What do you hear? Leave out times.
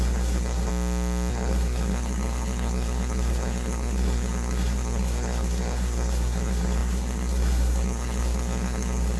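Steady electrical mains hum: a low buzz with a stack of evenly spaced overtones, under a faint hiss.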